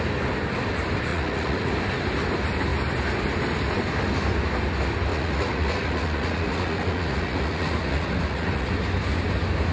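Freight train rolling along the track, with a steady, loud noise of wheels and railcars on the rails and a heavy low rumble underneath.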